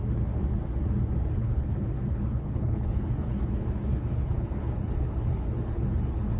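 Steady low road and tyre rumble inside the cabin of a moving 2021 Kia Sorento.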